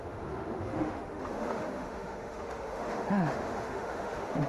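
Surf washing on a rocky shore, a steady rush mixed with wind on the microphone. A short low vocal sound with falling pitch comes about three seconds in, and a fainter one near the end.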